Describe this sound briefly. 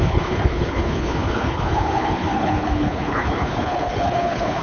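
Eight-car electric train pulling into the platform.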